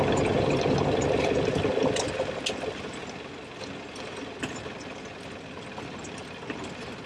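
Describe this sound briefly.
Floatplane's piston engine and propeller running at taxi power, heard from the cockpit.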